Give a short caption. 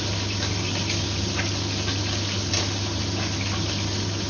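Pork loin chops sizzling as they pan-fry in oil, a steady frying hiss with a few small pops scattered through it.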